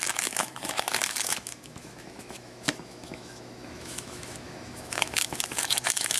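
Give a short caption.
Foil trading-card pack wrappers of Donruss Threads football cards crinkling and being torn open by hand, with the cards handled, in irregular bursts over a low steady hum.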